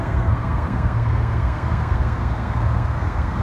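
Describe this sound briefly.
Steady low outdoor rumble with a hiss above it, the kind of background that wind and distant traffic make, with no voices.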